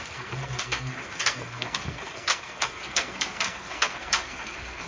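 Rainwater dripping onto a hard surface in irregular sharp ticks, two or three a second, over a steady soft hiss of rain.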